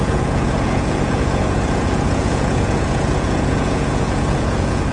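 A large engine idling steadily, a constant low hum under an even rumble.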